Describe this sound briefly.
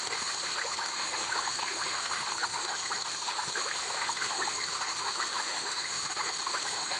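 Aquarium water bubbling and trickling steadily, as from an air-stone bubble column, with a faint steady hum underneath.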